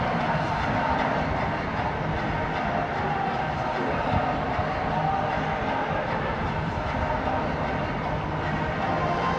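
Steady background din of a large indoor sports hall, with faint voices mixed in.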